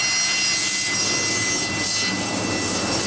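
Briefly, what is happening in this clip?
Jet engines of a taxiing Fokker 70, its rear-mounted turbofans at low thrust making a steady rumble with several high whining tones.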